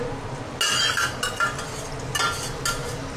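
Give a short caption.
A metal utensil clinking and scraping against a stainless steel pot as it is emptied into a wok.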